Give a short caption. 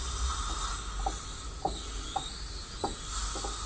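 Dental cleaning equipment running: a steady hiss of water spray and suction in the patient's mouth, with scattered light clicks of instruments against the teeth.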